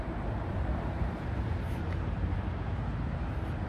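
Steady low outdoor rumble of street traffic.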